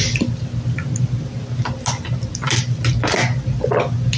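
A few faint, scattered clicks, about one every half second to second, over a low steady hum.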